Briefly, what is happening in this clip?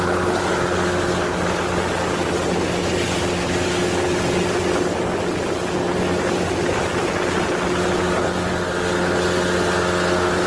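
Motorboat engine running steadily under way, with wind noise on the microphone.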